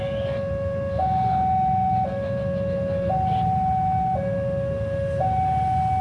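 Railway level-crossing warning alarm sounding a two-tone hi-lo signal, switching between a higher and a lower tone about once a second, warning of an approaching train. A steady low rumble runs beneath it.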